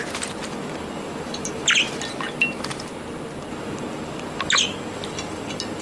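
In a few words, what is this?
budgie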